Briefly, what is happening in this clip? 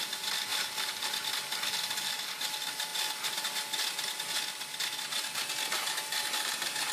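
Electric motor of a vacuum cleaner converted into a Raspberry Pi robot, running steadily with a high whine over a rushing noise.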